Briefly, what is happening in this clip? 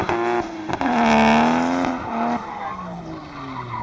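A car engine revving up and down over and over as the car is thrown through a cone course, with tyres squealing and skidding.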